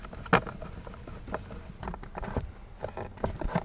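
Irregular clicks and knocks of plastic and metal as the blower motor housing's small screws are worked out with a nut driver and the plastic blower housing is handled and jimmied loose.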